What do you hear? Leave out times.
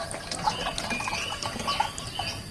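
Small birds chirping and twittering in quick short calls, over a steady thin high insect drone.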